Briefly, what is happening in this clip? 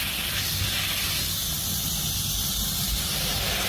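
Pistol-grip garden hose nozzle spraying a jet of water onto foam-covered toys and wet concrete.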